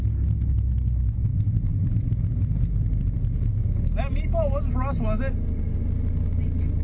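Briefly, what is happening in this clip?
Supercharged four-cylinder engine of a Lotus Elise SC heard from the cockpit. Its revs rise and fall as the car brakes and slows.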